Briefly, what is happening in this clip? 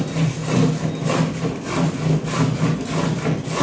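Hand-milking a water buffalo: rhythmic squirts of milk hissing into a steel bucket as the teats are stripped, one stroke after another at an even pace.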